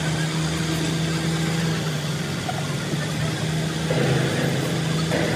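Truck engine running at a steady speed with an even hum, powering a truck-mounted hydraulic crane as it lifts a heavy crane boom.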